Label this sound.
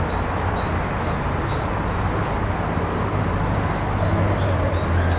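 chirping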